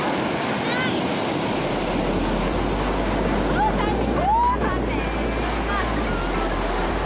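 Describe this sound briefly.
Ocean surf breaking steadily on a sandy beach, a continuous wash of waves.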